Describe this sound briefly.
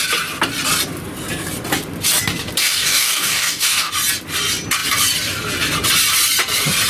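Long-handled metal oven peel scraping and clinking against the floor of a wood-fired oven and a stone counter as baked puccia breads are lifted out. The clatter comes in irregular bursts of scrapes and clinks.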